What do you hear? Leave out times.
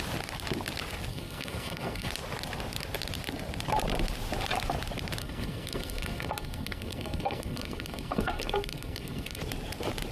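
Campfire crackling, with many irregular sharp pops.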